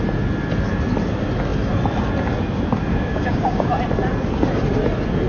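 Railway station ambience under a large train-shed roof: a steady background noise with a faint steady tone, and faint distant voices in the middle.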